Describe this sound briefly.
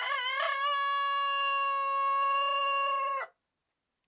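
Rooster crowing.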